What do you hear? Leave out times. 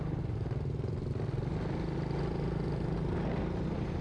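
Motorcycle engine running steadily at cruising speed on a dirt road, heard from a camera mounted on the bike, with wind and road noise over it.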